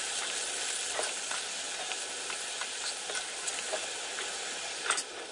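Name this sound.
mortar and pestle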